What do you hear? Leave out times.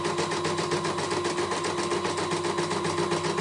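CNY E900 computerized embroidery machine stitching at a fast, even rate, with a motor whine that steps up and down in pitch as it runs.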